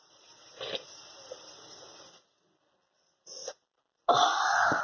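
A boy coughing from drinking sour lemon juice: a short cough about three and a half seconds in, then a longer, loud one near the end.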